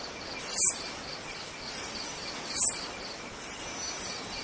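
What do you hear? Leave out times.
Insects calling.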